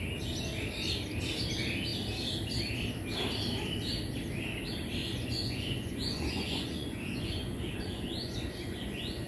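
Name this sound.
bird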